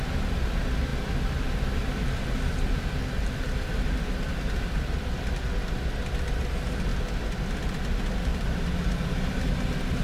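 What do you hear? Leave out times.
A Ford's engine and road noise while it is driven at a steady speed: a low, even drone that does not change.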